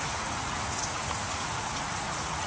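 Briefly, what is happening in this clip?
Small backyard water fountain splashing and pattering steadily, with a few faint short high chirps.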